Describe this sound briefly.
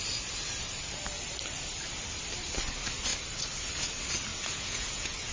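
A freshly caught fish being unhooked and flopping on grass.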